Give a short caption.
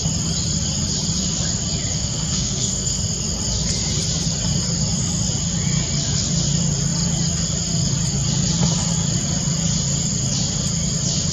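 Steady, high-pitched insect chorus with a fast pulsing trill, over a low steady rumble.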